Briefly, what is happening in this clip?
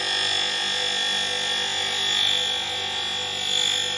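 Electric bench grinder running steadily while a wooden axe handle is held against its spinning wheel, sanding down the wood. Motor whine and wheel-on-wood rubbing, rising and falling slightly in loudness.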